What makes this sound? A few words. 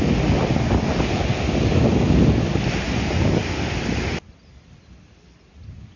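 wind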